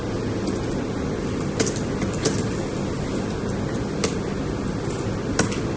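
Scattered light taps of fingers typing on an iPad's on-screen keyboard, about five irregular clicks over a steady low room hum.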